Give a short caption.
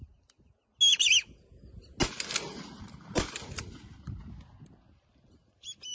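Shotgun shots fired at birds overhead.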